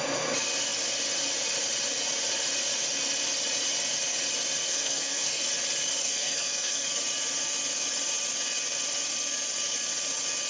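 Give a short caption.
A cylinder boring machine's boring bar runs in a cylinder of a Ford Model A cast iron engine block, boring it 30 thousandths oversize: a steady machine whine and hiss.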